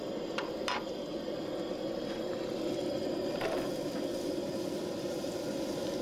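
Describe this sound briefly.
Butter sizzling in a pot over a propane camp-stove burner, a steady sizzle and burner noise. Chopped onion is scraped off a cutting board into the pot.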